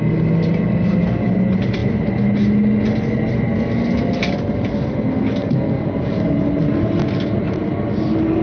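Electric commuter train running, heard from inside the carriage: a steady rumble with a motor hum that rises gently in pitch as it pulls along the platform, a steady high tone and scattered light clicks. A single sharp knock comes about five seconds in.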